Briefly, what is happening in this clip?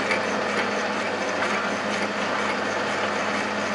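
Metalworking lathe running steadily with a low, even hum while a twist drill in the tailstock bores a pilot hole through the bronze insert of a spinning cast iron wheel, fed slowly because bronze tends to grab the drill.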